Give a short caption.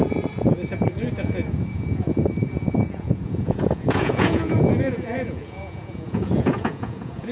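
Electric reach truck at work.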